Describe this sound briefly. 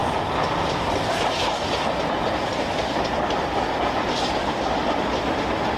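Steam-hauled passenger train running past close by and pulling away.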